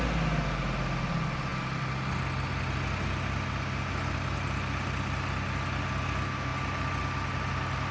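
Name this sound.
tractor engine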